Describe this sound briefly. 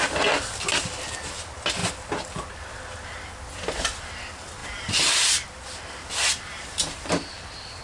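Wild ducks being breasted by hand: a run of sharp clicks, knocks and scrapes of hands and knife working the birds on a plastic table, with ripping of skin and feathers.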